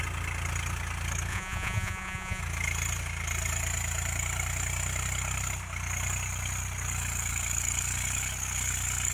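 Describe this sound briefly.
Swaraj 744 FE tractor's three-cylinder diesel engine running steadily under load as it pulls a harrow through ploughed soil.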